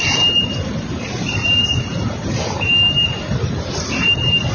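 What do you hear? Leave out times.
Shallow stream trickling and flowing over a steady high insect drone.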